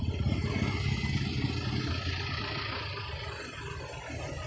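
Road traffic passing close by: engines and tyre noise as a minivan drives past, loudest in the first couple of seconds, then a small pickup truck passing near the end.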